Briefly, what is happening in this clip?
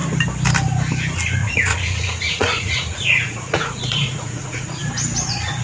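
Small birds chirping over and over.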